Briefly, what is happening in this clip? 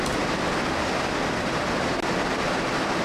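Steady background hiss with no speech.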